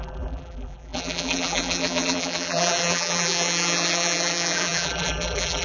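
Stihl two-stroke chainsaw revving up sharply about halfway through, then running at high speed with its bar over wooden planks.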